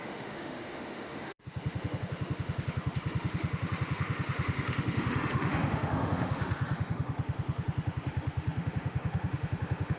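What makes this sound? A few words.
motorcycle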